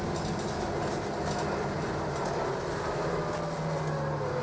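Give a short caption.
A Dennis Trident double-decker bus's engine and drivetrain heard from inside the passenger saloon while under way.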